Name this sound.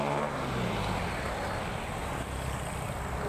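road traffic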